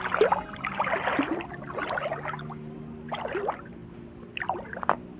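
Lake water splashing in about five short irregular bursts, roughly a second apart.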